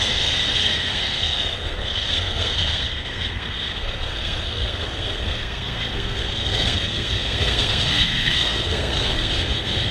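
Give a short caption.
Motor scooter riding at road speed: the engine drones steadily under rushing wind and road noise.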